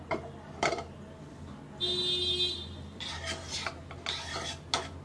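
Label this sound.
spatula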